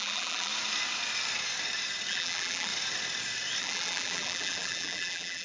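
Handheld electric diamond core drill running steadily, its core bit grinding into a wall. The sound falls away right at the end as the drill is stopped.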